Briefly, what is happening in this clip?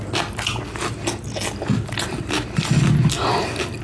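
Close-miked chewing and mouth sounds of a person eating fried rice and curry by hand: a dense, irregular run of small clicks and smacks.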